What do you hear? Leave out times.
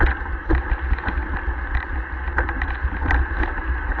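Mountain bike rattling and clattering over a rough, rocky downhill trail, with a dense run of knocks and clicks from the bike and camera mount. Steady wind rumble on the microphone of a camera riding along underneath.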